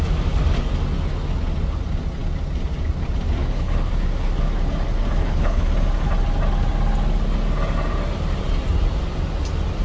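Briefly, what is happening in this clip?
Shuttle bus running, a steady low engine and road rumble heard from inside the bus.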